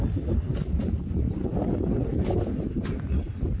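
Wind buffeting a phone's microphone outdoors: a loud, irregular low rumble that rises and falls with the gusts.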